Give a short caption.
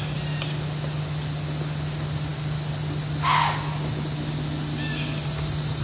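A steady, high-pitched chorus of crickets and other insects in late-summer woodland.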